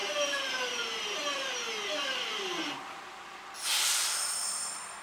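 Class 323 electric multiple unit's traction motor whine, several tones falling steadily in pitch as the train slows, fading out about three seconds in. About a second later comes a sudden loud hiss with a high steady whine.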